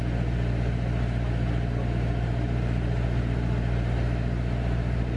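Steady, loud low engine drone on an airport apron, with no change in pitch or level.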